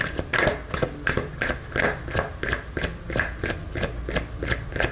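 Tarot deck being shuffled by hand: short papery slaps of the cards, about three a second in an even rhythm.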